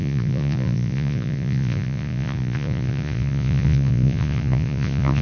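Car engine idling, a steady low hum, with scattered footsteps and scuffs on the dirt.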